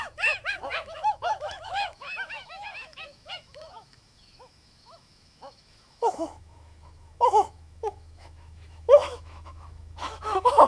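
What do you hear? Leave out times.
Many monkey-like hoots and chattering calls overlap.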